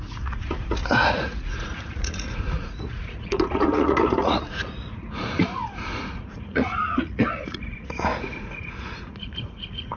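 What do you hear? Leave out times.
Irregular scrapes, knocks and footsteps on a wooden deck as a carp is hoisted in a mesh weigh sling onto a dial scale hung from a weigh tripod, with some heavy breathing from the lifting.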